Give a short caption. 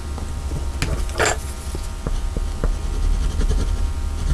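Soft oil pastel stick scratching and tapping on a black-painted MDF board in short, irregular strokes.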